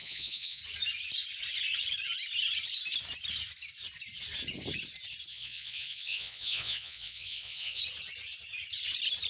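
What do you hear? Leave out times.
Flock of budgerigars in an aviary chattering and chirping continuously, a dense high-pitched twittering.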